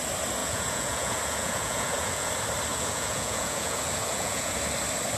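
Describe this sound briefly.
Shallow creek rushing over rocks and spilling down a low ledge: a steady, even rushing of water.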